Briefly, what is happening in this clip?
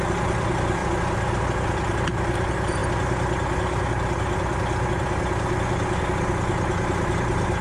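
Semi truck's Detroit Diesel 12.7-litre engine running steadily, with no change in pitch.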